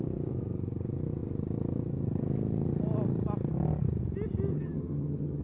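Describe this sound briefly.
Motorcycle engines running at low speed as a group rides over a rough, rocky dirt track.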